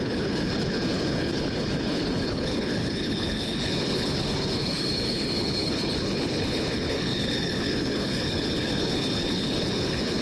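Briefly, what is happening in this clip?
Honda VFR 800's V4 engine running under way, heard from the bike's onboard camera and largely buried under a loud, steady rush of wind noise. A faint whine rises and falls slowly with road speed.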